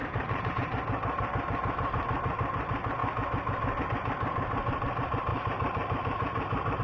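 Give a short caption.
Engine of a small motorized outrigger fishing boat (bangka) running steadily, with a fast, even beat of firing strokes.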